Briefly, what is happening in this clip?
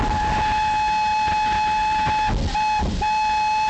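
Steam locomotive whistle blowing at close range: a long blast, a short one.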